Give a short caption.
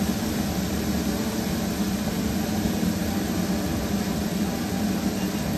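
Steady rushing noise with a low hum from two pans frying on a gas stove, onions in an iron wok and chopped vegetables in a pot.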